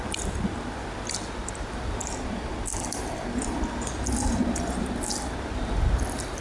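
Close-up wet eating sounds of rice and curry eaten by hand: soft squishing as fingers knead the rice and curry on the plate, with scattered short, sharp wet clicks and smacks.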